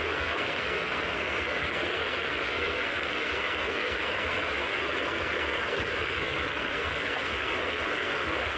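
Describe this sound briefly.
Shallow creek water rushing steadily through a gap in a fence of stakes and branches, an even, unbroken rush.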